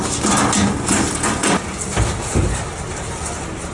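Wire crab pot rattling and knocking as it is shaken out, crabs clattering down into a sorting box, over the steady low hum of the workboat's engine. The clatter is densest in the first two seconds, followed by two heavier thumps.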